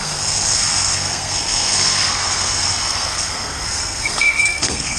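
Steady outdoor wind noise over a low rumble of road traffic, with a short thin tone and a couple of clicks near the end.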